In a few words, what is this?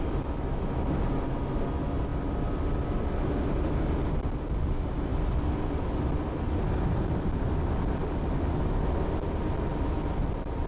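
scooter engine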